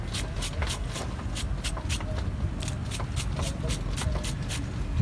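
Large knife rapidly slicing through lemongrass stalks, a fast even run of crisp cuts about four a second, over a low rumble of street traffic.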